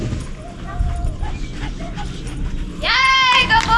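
A dog gives one loud, drawn-out, high-pitched bark about three seconds in.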